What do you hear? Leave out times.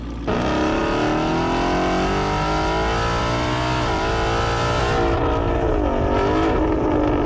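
Twin-turbocharged Coyote 5.0 V8 of a Mustang GT running through an aftermarket Corsa catback exhaust, heard close to the tailpipe.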